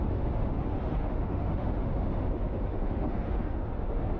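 Motorcycle riding along the road: steady wind rush on the microphone over the engine and road noise.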